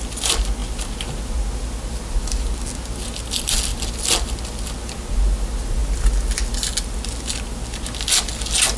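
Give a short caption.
Foil wrappers of 2021 Panini Legacy football card packs being torn open and crinkled by hand.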